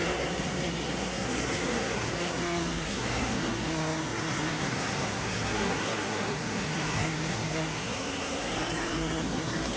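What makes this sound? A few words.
tractor engine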